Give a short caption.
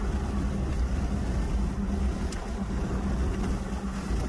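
Car driving along at road speed, heard from inside the cabin.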